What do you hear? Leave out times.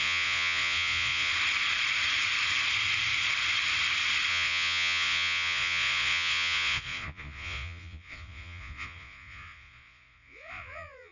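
Loud, steady rush of airflow over a helmet-camera microphone during a BASE jump freefall.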